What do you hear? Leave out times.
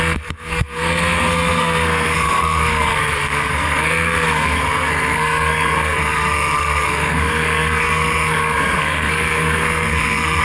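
Racing outboard hydroplane's engine running hard, heard from the cockpit, its pitch rising and falling as the revs change.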